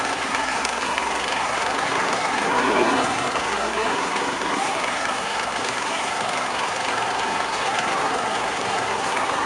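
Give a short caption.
Compact tractor engine running steadily while working a rear-mounted trenching blade.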